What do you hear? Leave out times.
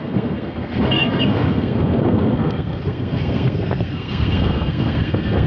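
A motorcycle riding along at road speed: loud, gusty wind buffeting on the microphone over the bike's running noise.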